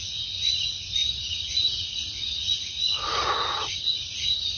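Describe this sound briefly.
A steady, high-pitched chorus of night insects chirring, with a fast pulsing texture.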